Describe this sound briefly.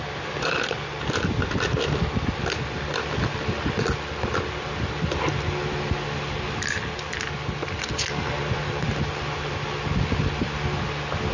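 Scattered clicks, taps and knocks of hands handling a homemade cardboard-box ballpen dispenser, over a steady low hum.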